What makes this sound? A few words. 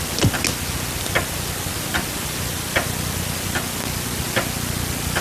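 clock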